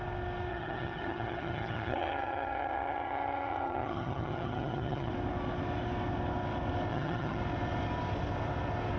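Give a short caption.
Diesel locomotive air horn sounding four blasts (long, long, short, long), the grade-crossing signal, over the steady rumble of a passing freight train.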